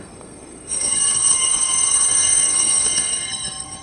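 Altar bells rung at the elevation of the chalice after the consecration: a bright ringing of several bells that starts suddenly about a second in, holds for a couple of seconds, then fades away near the end.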